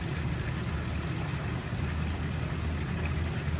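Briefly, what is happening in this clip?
Steady rush of running water with a low rumble underneath.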